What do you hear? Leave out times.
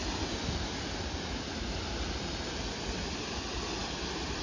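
Large waterfall in heavy rainy-season flow, a steady loud rush of falling water.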